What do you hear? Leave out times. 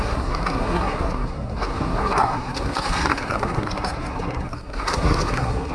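2015 Pivot Mach 6 mountain bike descending a rough dirt trail at speed: tyres rolling and crunching over the ground with the bike clattering and rattling, under a steady rush of wind on the microphone.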